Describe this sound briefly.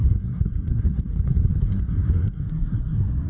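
Sports car accelerating hard from a standing start on an autocross course, its engine revving up through the gears under heavy low wind rumble on an outside-mounted camera.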